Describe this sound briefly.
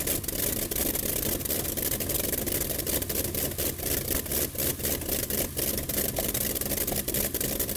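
Wright R-3350 Cyclone 18-cylinder radial aircraft engine from a B-29 running on a test stand, propeller turning, with a rapid even firing beat.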